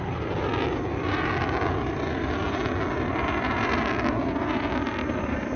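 Eurofighter Typhoon's twin EJ200 turbofan engines making a steady, loud jet roar during a flying display, with a faint sweeping shimmer in the hiss.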